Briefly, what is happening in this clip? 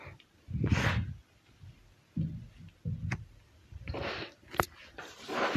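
Hands crushing and squeezing crumbly black-dyed gym chalk and cornstarch, giving soft crunches and powdery hisses in irregular bursts.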